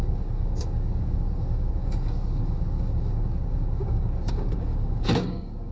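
Steady low rumble of a parked semi-truck's diesel engine idling, heard inside the sleeper cab. Over it come a few light clicks and one sharper knock near the end as cleaning wipes and the cabinet are handled.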